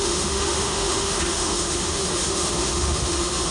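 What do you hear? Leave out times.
Mandaçaia stingless bees (Melipona quadrifasciata) buzzing around the hive entrance, a steady low hum. The colony is stirred up by an intruder bee being fought and expelled at the entrance.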